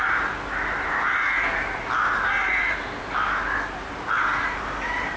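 Rook calling: a series of about six harsh, grating caws, roughly one a second, the last ones fainter.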